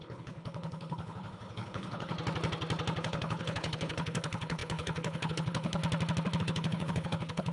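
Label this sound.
go-kart engine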